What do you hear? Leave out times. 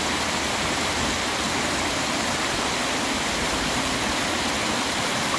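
Shallow stream rushing and splashing over rocks in a riffle: a steady, even rush of water.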